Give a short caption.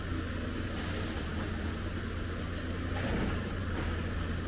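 Diesel engine of a Hyundai crawler excavator running steadily as the machine swings and digs in rubble.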